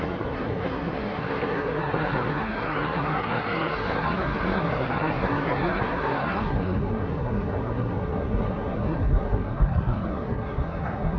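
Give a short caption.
Airbus A319 jet engines running as the airliner lines up and starts its takeoff roll: a steady rumble with a faint steady whine.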